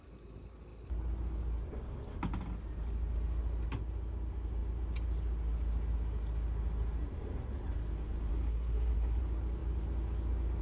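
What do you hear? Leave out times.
Fishing boat's engine running steadily with wind and water noise.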